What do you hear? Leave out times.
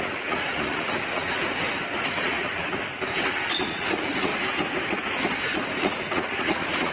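Flywheel-driven mechanical power press running continuously, its ram stamping steel strip in a fast, steady clatter of metal knocks.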